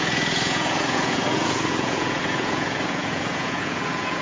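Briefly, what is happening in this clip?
A small engine running steadily with a fast, even pulse, in street traffic.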